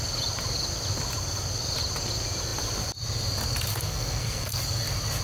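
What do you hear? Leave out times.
Steady chorus of insects, a continuous high-pitched drone, with scattered light clicks and taps over it.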